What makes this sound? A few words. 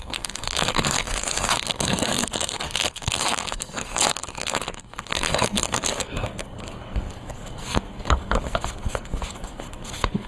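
foil wrapper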